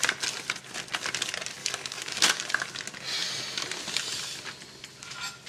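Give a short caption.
Thin plastic bag crinkling and rustling as hands open it and take things out of it.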